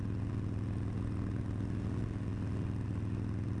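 Harley-Davidson Sportster Forty-Eight 1200's air-cooled V-twin running at a steady cruising speed: an even, low engine drone that holds its pitch, with road and wind noise over it.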